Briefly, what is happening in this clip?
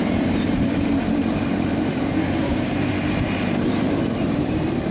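Motorcycle engine running steadily at low speed, heard from the rider's seat, with road and wind noise over the microphone.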